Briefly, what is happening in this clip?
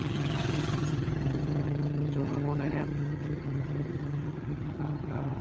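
Motor vehicle engines running past, swelling louder a few times, with indistinct voices of people talking in the background.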